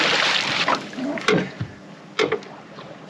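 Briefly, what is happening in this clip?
Water splashing and sloshing beside a small boat as a hooked fish thrashes at the surface.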